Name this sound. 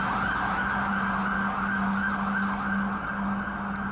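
siren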